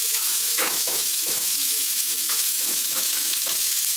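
Cubes of meat sizzling on a hot tabletop grill plate: a steady frying hiss, with a few short clicks along the way.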